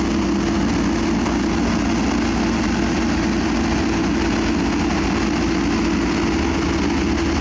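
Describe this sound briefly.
Komatsu PC200 excavator's diesel engine running steadily under load as the machine tracks onto a self-loader truck's deck.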